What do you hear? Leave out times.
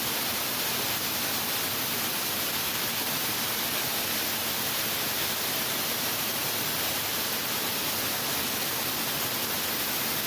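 Wall saw cutting through a wall.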